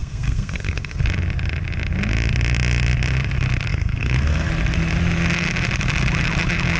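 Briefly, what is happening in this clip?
Motorcycle engine revving hard at speed, its pitch climbing again and again as it pulls through the gears, with wind rushing over the microphone.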